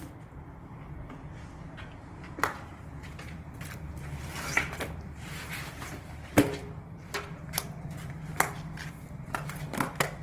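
A yellow rubber garden hose is handled and dragged over tiled stairs while someone walks on them in sandals: scattered sharp taps and knocks, about a dozen, over a steady low hum.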